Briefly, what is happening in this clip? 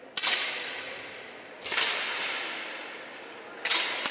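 10 m air pistols firing: four sharp pops, plus a couple of fainter ones, each shot trailing off in a long echo around the hall.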